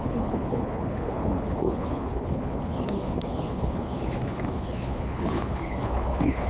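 Wild boar grunting briefly a few times over a steady rustle, with one sharp click about three and a half seconds in.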